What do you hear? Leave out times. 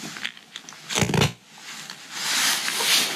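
Camo duct tape being pulled off the roll and wrapped around a backpack's nylon hip-belt strap, in a string of ripping and crackling peels with pauses between.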